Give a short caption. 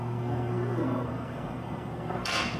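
Elevator car travelling in its hoistway, heard from the car top.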